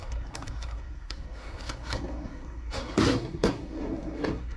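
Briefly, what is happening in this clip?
Scattered clicks, taps and knocks of wires and hand tools being handled on a sheet-metal workbench.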